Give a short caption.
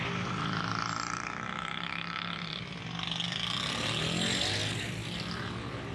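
Busy street traffic.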